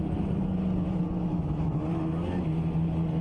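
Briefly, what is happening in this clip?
Ski-Doo two-stroke E-TEC snowmobile engine running at trail speed, with wind on the microphone.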